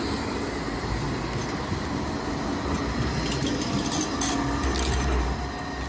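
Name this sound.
bus and tram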